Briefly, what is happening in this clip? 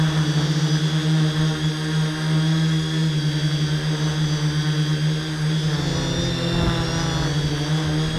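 Electric motors and propellers of a multirotor drone in flight, heard through the camera mounted on the craft: a steady, loud hum with a strong low note and higher overtones.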